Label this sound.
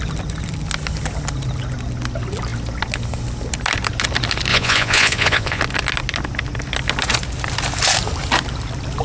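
plastic package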